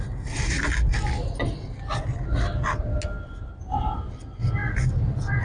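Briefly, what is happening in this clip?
Roti dough being handled by hand on a round board: scraping and rubbing of floury dough, with scattered light knocks and taps as it is pressed flat.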